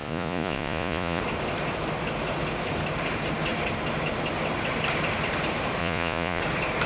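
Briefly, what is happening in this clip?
Diesel-hauled train running, heard from an open carriage window: a steady low engine hum under rail and wheel noise, with light regular ticking.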